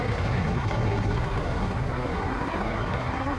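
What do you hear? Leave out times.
Semi truck's diesel engine running steadily, a low, even drone throughout.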